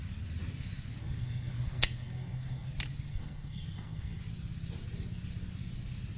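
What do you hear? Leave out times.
Sharp clicks of hard ballast stone pieces being handled and broken by hand on a steel rail.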